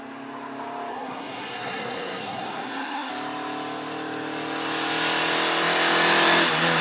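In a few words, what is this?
rally car engine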